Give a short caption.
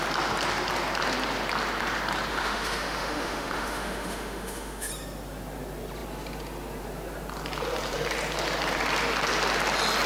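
Audience applauding.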